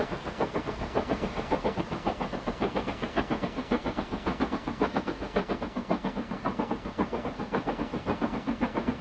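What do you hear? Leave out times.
Steam locomotive working hard up a steep 1 in 49 gradient.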